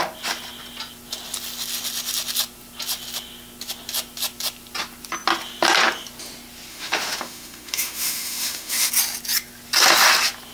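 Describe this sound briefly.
Small metal eggbeater-drill parts knocking and clicking against a plastic tray as they are picked up and handled, in irregular sharp clicks and clunks. Later on, a paper towel rustles as the parts are wiped. A faint steady hum runs underneath.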